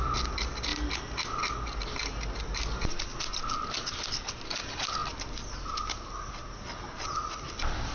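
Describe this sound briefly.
Knife scraping the scales off a pearl spot fish (karimeen): a rapid run of crisp scraping clicks, stroke after stroke.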